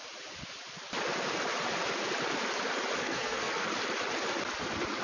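Steady noise of a small waterfall's falling water, louder from about a second in.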